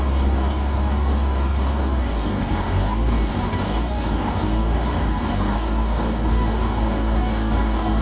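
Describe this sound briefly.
Toyota Corolla GT 1600 rally car's engine idling with the car standing still, heard from inside the cabin, the revs shifting up and down briefly a few times.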